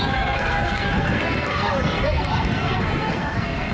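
Many faint, overlapping voices calling and shouting: coaches, players and spectators at a youth flag football game.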